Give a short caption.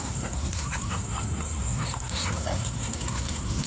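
Two dogs play-wrestling on grass: panting and scuffling, with a few sharp knocks along the way. A steady high insect drone runs underneath.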